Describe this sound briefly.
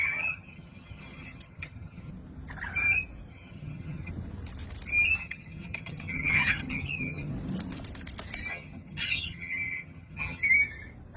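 Lorikeets bathing in a bird bath: bouts of wing flapping and splashing in the water.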